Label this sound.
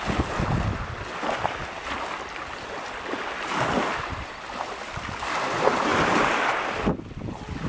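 waves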